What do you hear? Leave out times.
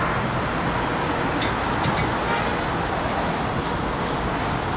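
Road traffic noise on a city street.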